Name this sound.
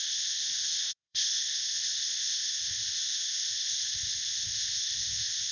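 insects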